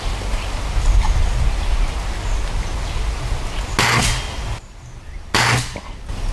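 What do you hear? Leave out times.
Spring-piston air rifle firing.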